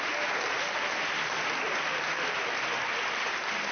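Theatre audience applauding, a steady, even clapping that goes on without a break.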